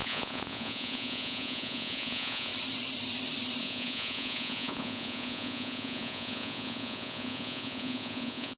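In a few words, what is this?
frying fish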